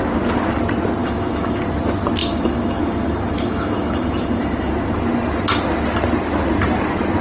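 Small wet mouth clicks and smacks of someone eating ice cream, over a steady low room hum, with one sharper click about five and a half seconds in.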